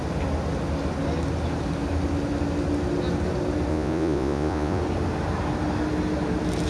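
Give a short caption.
Steady low rumble of outdoor background noise and wind on a phone microphone.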